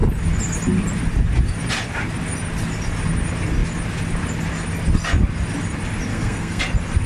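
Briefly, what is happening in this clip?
Potato harvester running: a steady low machine rumble with a constant hum, and scattered sharp knocks as potatoes tumble along the slatted picking-table conveyor.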